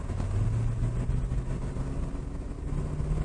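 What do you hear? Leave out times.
2012 Corvette Grand Sport's 6.2-litre LS3 V8 running under way, heard from inside the cabin together with road noise.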